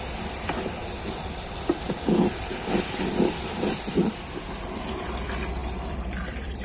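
An aluminium pot of khichdi boiling with a steady hiss while a metal ladle scrapes and knocks against it several times; near the end coconut milk is poured into the pot.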